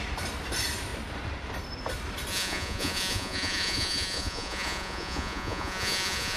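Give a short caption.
Freight hopper cars rolling slowly across an old railroad bridge. A steady low rumble is broken by repeated metallic knocks and clanks from the wheels and the bridge deck, with thin wheel squeals at times.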